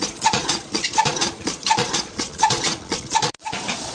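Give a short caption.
35 hp Sadaqat horizontal diesel engine of Ruston Hornsby pattern running at a steady slow speed.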